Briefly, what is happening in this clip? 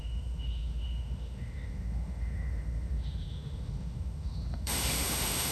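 Woodland ambience overnight.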